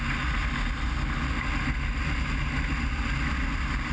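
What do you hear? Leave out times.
Airflow rushing over a wing-mounted camera on a hang glider in flight. The wind noise swells gradually.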